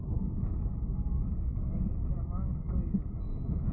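Steady low rumble of a moving road vehicle heard from on board, with faint voices underneath.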